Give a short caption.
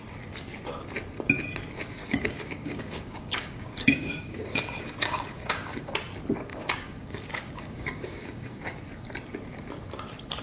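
Close-up eating sounds: chewing and crunching mouthfuls of steak and leafy salad, with a knife and fork clinking and scraping on a plate in irregular short clicks.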